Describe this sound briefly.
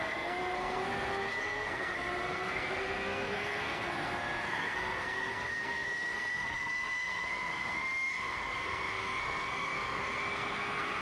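Porsche GT3 Cup race car's flat-six engine heard from inside the cockpit at racing speed: held at high revs.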